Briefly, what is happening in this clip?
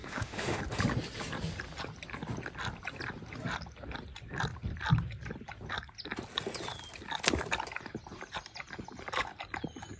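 A pig eating leafy greens soaked in liquid from a metal bowl.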